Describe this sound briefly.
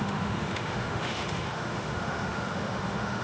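Steady low outdoor background rumble with a hum, and a few faint, short high ticks.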